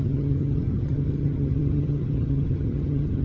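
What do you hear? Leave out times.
Steady low rumble of engine and airflow noise inside a Boeing 737-800's passenger cabin, constant in level throughout.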